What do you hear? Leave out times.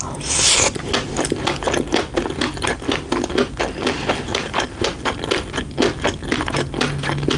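Close-miked chewing of raw seafood, a steady run of wet clicks and smacking mouth sounds with occasional louder crunches.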